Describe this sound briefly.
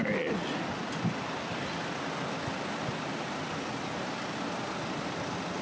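Steady outdoor background hiss.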